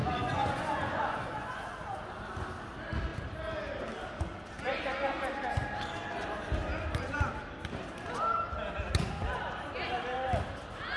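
A volleyball is struck and bounces at a recreational game, giving several sharp hits at irregular intervals over a steady background of players' and bystanders' voices.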